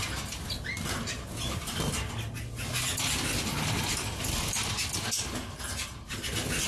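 Canaries moving about in their wire cages: light scratching and scattered small taps and clicks, the sharpest a little before five and a half seconds in.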